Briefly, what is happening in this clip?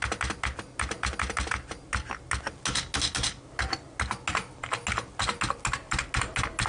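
Keys of an Amiga A600 membrane keyboard being pressed one after another in quick, irregular clicks, during a key-by-key test of a keyboard whose membrane has just been cleaned because some keys were not registering.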